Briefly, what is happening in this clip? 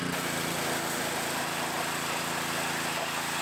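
Pressure washer running and spraying water onto an engine block: a steady hiss of spray over the pump's hum.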